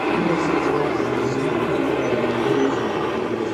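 UH-60 Black Hawk helicopter flying overhead, its rotor and turbine running with a steady noise, while people talk nearby.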